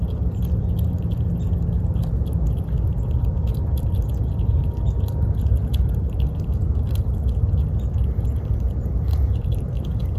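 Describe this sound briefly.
Gray squirrel gnawing and chewing a walnut held in its forepaws: a long run of small irregular crunching clicks over a steady low background rumble.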